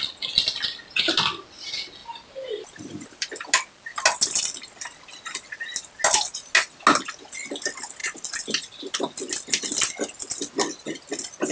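Warm yeast water poured into a glass bowl of flour, then a bare hand mixing it into sticky dough: soft, repeated squishing and scraping strokes, with a few sharp knocks about halfway through.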